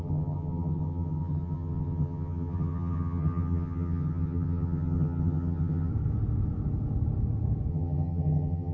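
Space audio presented as the sound of Saturn's rings: a deep, steady rumbling drone with faint thin tones drifting slowly in pitch above it.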